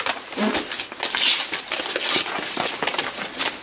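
Gift wrapping paper rustling and crinkling as it is torn off a small boxed gift set, in quick irregular crackles with two louder tearing bursts in the middle.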